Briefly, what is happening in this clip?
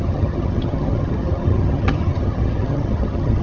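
Steady low rumble of a car idling, heard from inside the cabin, with two faint clicks.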